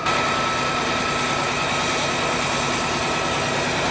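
Fire engine running steadily while a hose sprays water, a constant engine drone with a rushing hiss that starts abruptly a moment in.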